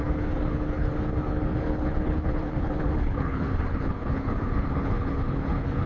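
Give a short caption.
Single-cylinder 125 cc engine of a Hero Xtreme 125R at full throttle in a drag race, ridden with the camera on board.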